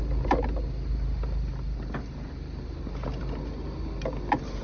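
Low steady rumble of a car rolling slowly, heard from inside the cabin, with scattered light ticks and two sharp clicks, one about half a second in and one near the end.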